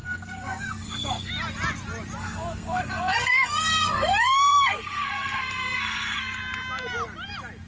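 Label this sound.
shouting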